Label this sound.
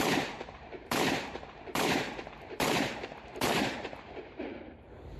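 pistol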